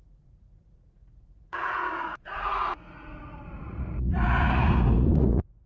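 A man's enraged screams: two short yells about one and a half seconds in, then a longer scream over a deep rumble that swells louder and cuts off abruptly.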